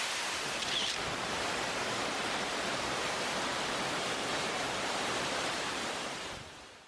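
Waterfall pouring down over rocks: a steady, loud rushing of water, with a brief high-pitched sound about half a second in. The rushing fades out near the end.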